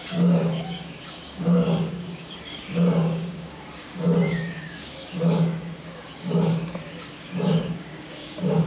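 Lion roaring: a long series of deep grunts about one a second, some ten of them, slowly growing weaker, typical of the closing part of a roaring bout. Birds chirp faintly in the background.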